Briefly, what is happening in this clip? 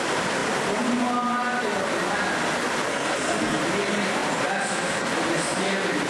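A young man reciting a poem into a microphone in a reverberant hall, his voice half-buried under a loud, steady noise that fills the whole sound.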